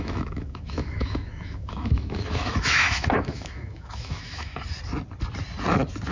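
Paper pages of a hardback picture book being handled and turned, rustling softly, with one sharp tap about two seconds in.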